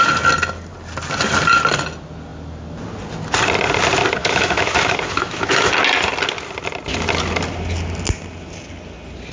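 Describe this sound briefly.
Dry, crisp crackers rattling and clinking against a hard container, in three spells of pouring or shaking.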